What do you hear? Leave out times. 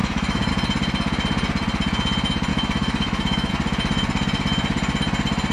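Woodland Mills HM130 portable bandsaw mill's gas engine running steadily.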